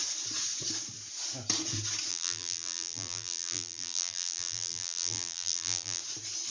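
Butter-and-flour roux sizzling in a nonstick frying pan as a wooden spatula stirs it round, with a soft scrape of the spatula against the pan at each stroke.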